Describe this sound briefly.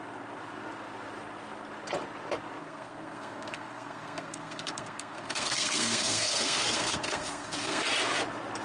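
Handling noises: two small clicks.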